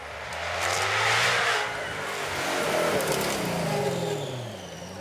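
Supercar engine accelerating hard past, swelling loud twice with its pitch climbing, then dropping in pitch as the car goes by.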